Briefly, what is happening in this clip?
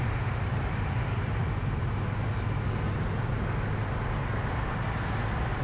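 Motorbike riding through traffic: a steady low engine hum under heavy wind and road noise on the bike-mounted action camera.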